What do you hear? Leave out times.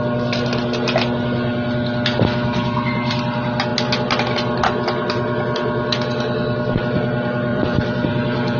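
Scattered light clicks and taps over a steady hum, the clicks bunching into quick flurries in places.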